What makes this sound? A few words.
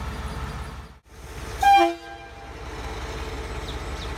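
locomotive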